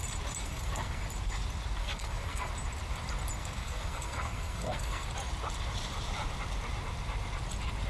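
Dogs playing close by: scattered pawsteps and scuffling on dry leaf litter, with a brief dog whine about four and a half seconds in, over a steady low rumble.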